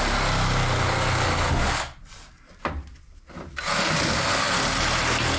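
A steady machine noise with a low hum. A sharp click comes a little over a second in, the noise cuts out for about two seconds with a knock in the gap, and then it starts up again.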